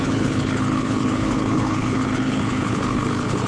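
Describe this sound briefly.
Yamaha YZ125X 125 cc two-stroke single-cylinder dirt bike engine under way.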